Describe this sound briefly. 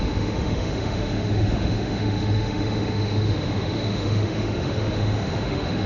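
Plastics-processing machinery running steadily: a constant mechanical drone with a thin high whine over it and a low, pulsing hum.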